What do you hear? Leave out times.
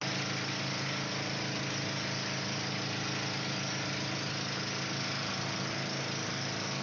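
Outrigger boat's engine running steadily under way: a constant hum of many even tones over a hiss.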